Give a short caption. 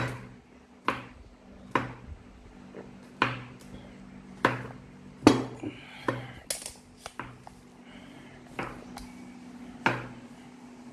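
Kitchen knife mincing garlic cloves on a wooden cutting board.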